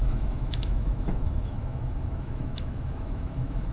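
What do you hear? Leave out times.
Car driving slowly: a steady low rumble of engine and road noise, with a few faint clicks.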